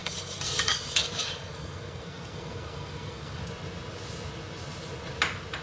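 Light metal clinks of kitchen utensils and dishes, a quick cluster about half a second in and a single clink near the end, over a steady low hum.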